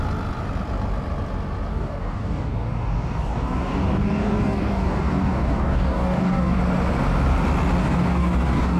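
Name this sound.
tractor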